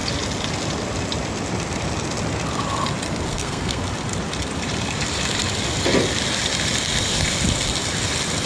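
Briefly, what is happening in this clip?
Brook trout fillets sizzling in oil in a frying pan on a camp stove, a steady hiss.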